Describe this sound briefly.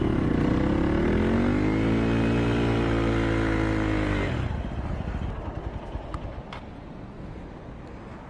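Motorcycle engine revving hard, its pitch climbing and holding in two long pulls.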